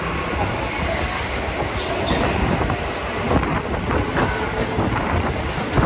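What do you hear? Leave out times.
Two suburban electric local trains running alongside each other, heard from the open doorway of one: a steady rumble and rattle of steel wheels on rail, with sharp clicks over rail joints later on and wind on the microphone.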